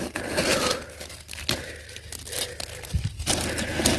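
A hand scraping and picking through loose gravel and quartz crystal fragments, the stones crunching and clicking against each other irregularly.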